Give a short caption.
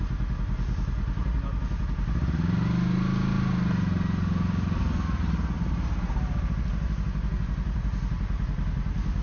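Side-by-side UTV engine running steadily at low speed.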